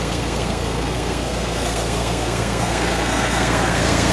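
Mahindra 295 DI Turbo tractor's diesel engine running steadily at about 1200 rpm under load, driving a five-fan paddy thresher whose drum and fans add a constant rushing noise. It grows somewhat louder toward the end.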